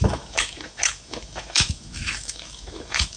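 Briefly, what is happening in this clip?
Close-miked eating.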